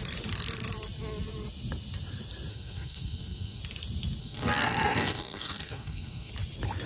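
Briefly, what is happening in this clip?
Hooked catfish splashing and sloshing at the surface in several short, irregular bursts as it fights the line, over a steady high-pitched insect chorus.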